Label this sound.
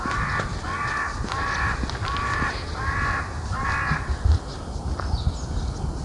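crow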